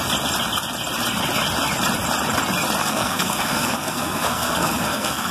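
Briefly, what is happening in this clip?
Steady splashing and trickling of a small pond waterfall as water spills over a stone ledge into the pond below.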